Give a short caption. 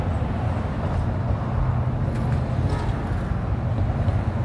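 Steady low rumble of a moving vehicle, with no distinct events.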